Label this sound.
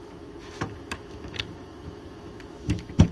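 power drill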